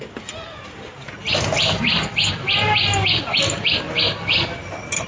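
A bird calling: a quick run of about a dozen sharp, high chirps, roughly four a second, starting about one and a half seconds in and lasting about three seconds.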